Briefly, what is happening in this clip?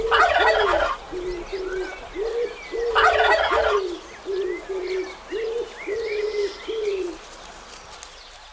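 Tom turkeys gobbling again and again, each gobble a short rattling burst, about ten in all.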